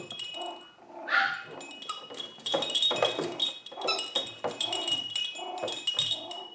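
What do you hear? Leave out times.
Seven-week-old poodle puppy making repeated short play vocalizations while tugging at a hanging baby toy, which jingles and rings steadily with scattered knocks and rattles.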